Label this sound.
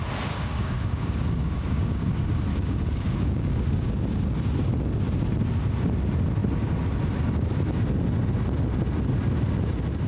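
wind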